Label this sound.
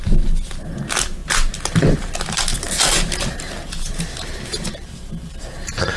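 card pack wrapper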